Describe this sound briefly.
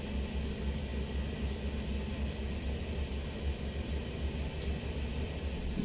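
Inside a moving shuttle bus: a steady heavy engine and road rumble, with faint light ticking at a regular pace high above it. Before that comes a quieter steady low hum.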